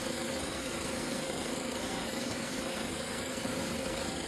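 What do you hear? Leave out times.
Industrial sewing machine of a bamboo-mat edge-binding rig running fast, stitching binding tape along the mat's edge.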